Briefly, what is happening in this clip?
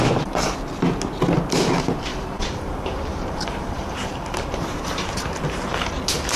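Cardboard shipping box and packaging being opened and handled: scattered knocks, scrapes and crinkles.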